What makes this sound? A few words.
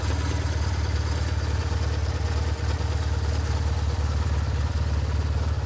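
motorcycle engine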